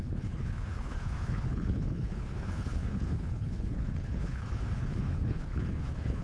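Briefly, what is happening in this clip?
Steady, loud wind noise on a GoPro Hero 5 Session's microphone from a skier's downhill speed, mixed with the hiss of skis sliding over groomed snow.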